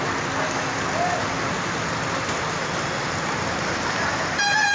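Heavy rain and rushing floodwater make a steady hiss. Near the end a vehicle horn sounds once for about half a second, louder than the rain.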